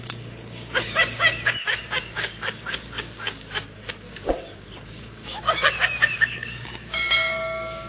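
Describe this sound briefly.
Chickens clucking in quick runs of short calls.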